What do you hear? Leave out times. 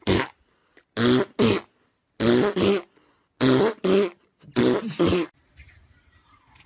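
A baby goat gives one long, loud bleat.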